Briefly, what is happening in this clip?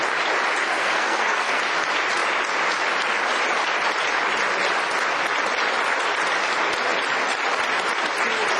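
Audience applauding: long, steady applause that breaks out right after the closing line of a speech.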